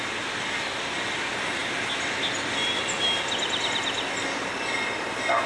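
Amtrak passenger train hauled by two GE P42 diesel locomotives approaching slowly in the distance: a steady, building noise of engines and wheels. A couple of short rising squeaks come near the end.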